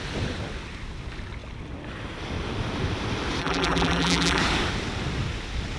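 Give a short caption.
Small waves breaking and washing in over shallow water.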